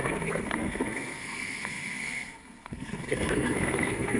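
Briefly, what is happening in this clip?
Scuba diver breathing through a regulator underwater: four long bursts of exhaled bubbles rumbling past the camera, with quieter stretches of inhaling between.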